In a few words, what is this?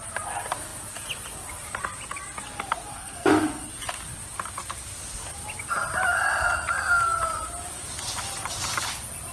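rooster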